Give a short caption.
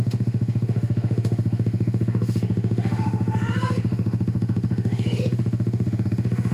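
Motorcycle engine idling close by, a loud, steady low note with rapid even pulsing, while people's voices call out over it a few times.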